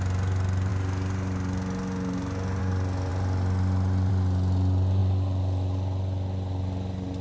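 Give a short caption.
Walk-behind gas lawn mower engine running steadily while mowing.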